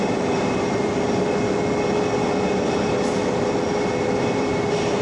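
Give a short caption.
Steady industrial machinery drone, with a constant mid-pitched hum and a fainter high whine over a noisy wash.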